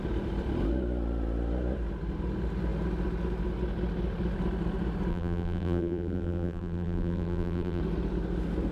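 Kawasaki ZX10R's inline-four engine running at speed through a loud aftermarket exhaust, heard from the rider's seat. The engine note shifts briefly about half a second in and again about five and a half seconds in.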